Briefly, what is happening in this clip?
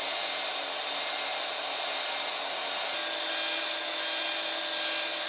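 A power tool running steadily in a workshop.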